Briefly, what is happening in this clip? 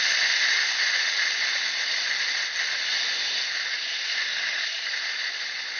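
Kick scooter's wheels rolling on damp asphalt, a steady hiss heard from a camera on the scooter.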